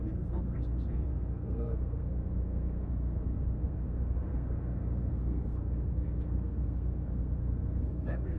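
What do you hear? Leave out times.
Inside a lorry cab on the move: a steady low drone of the diesel engine and road noise, with a constant hum.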